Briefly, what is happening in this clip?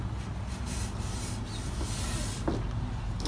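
Rope being pulled through the wraps of a square lashing on wooden poles: rope rubbing and swishing against rope and wood, with a few light knocks.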